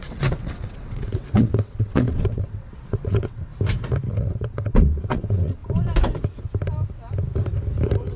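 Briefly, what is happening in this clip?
Indistinct voices close by, with repeated knocks and bumps in the helicopter cabin.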